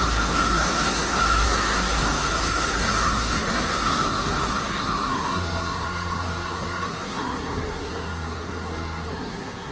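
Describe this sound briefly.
South Western Railway Class 159 diesel multiple unit running through the platform. There is a heavy engine rumble, and a steady whine that slowly falls in pitch.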